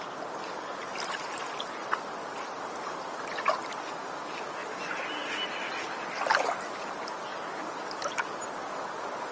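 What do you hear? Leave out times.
Beach ambience: a steady wash of water at the shoreline.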